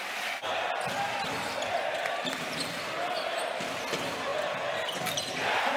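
A basketball dribbled on a hardwood court, its bounces thudding about once or twice a second, over steady arena crowd noise with voices.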